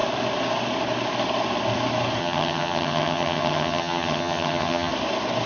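Electric food processor motor running steadily, blending a wet spice paste of lemongrass, garlic and spices.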